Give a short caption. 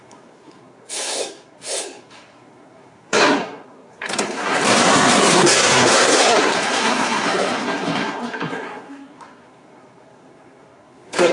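Cub Cadet leaf blower's Honda-clone single-cylinder engine being pull-started on half choke.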